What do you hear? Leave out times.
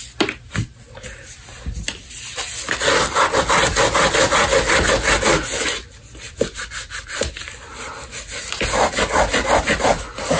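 Hands rubbing and pressing down a folded edge of kraft paper onto adhesive.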